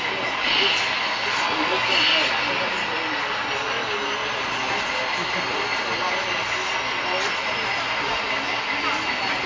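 Background chatter of several people talking at once in a room, over a steady rumble, with a short laugh about five and a half seconds in.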